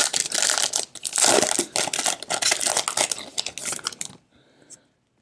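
Plastic wrapper of a cello pack of football trading cards being torn open and crinkled, a dense crackling for about four seconds that stops suddenly.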